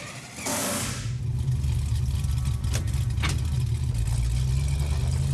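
A short rushing whoosh about half a second in, then a car engine rumbling steadily and low, with two sharp clicks a little after the midpoint.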